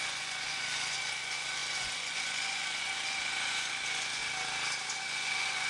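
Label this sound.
ladder hoist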